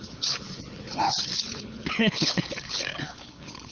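Small dogs whining and yipping: several short high cries that bend up and down in pitch, bunched in the middle.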